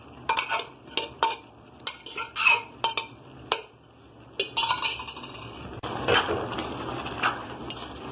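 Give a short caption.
A metal spoon scrapes and knocks against the inside of a pressure cooker, with quick separate metallic clicks, as boiled sprouts are tipped into a kadai.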